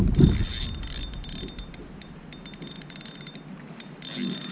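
Spinning fishing reel being cranked, its gears and rotor clicking rapidly as a small fish is reeled in. A loud low thump at the very start.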